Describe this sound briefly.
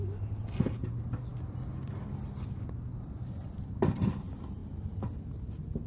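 Scuffs and knocks of a shoe and a wooden stick working around a metal fire pit.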